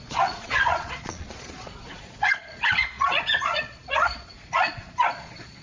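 Civet-hunting dogs barking: about a dozen short, sharp barks at irregular intervals, several in a quick run around the middle.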